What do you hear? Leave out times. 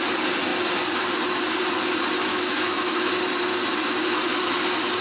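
Hot air rework station blowing a steady stream of hot air onto a BGA chip to melt the lead-free solder balls underneath: a constant rushing hiss with a faint high whine.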